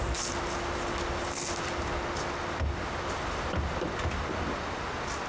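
A sedan's trunk lid opening with a sharp thump, followed by a few lighter knocks as a backpack is loaded into the trunk.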